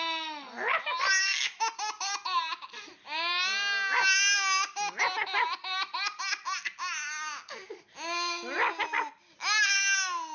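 A baby laughing hysterically in repeated bursts of laughter, with short breaks between them.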